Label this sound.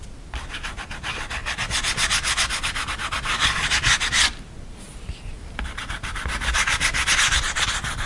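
rubbing on paper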